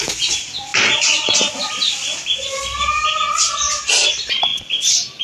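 Indian ringneck parakeet giving soft, quiet chirps and chatter, with a few short clicks.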